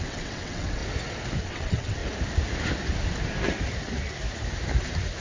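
A large flock of sheep walking past over grass: the steady, uneven noise of many hooves on the turf.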